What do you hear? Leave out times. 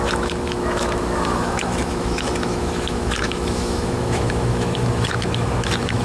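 Trigger bar clamp being slid and squeezed, giving many small irregular clicks, over a steady low machine hum.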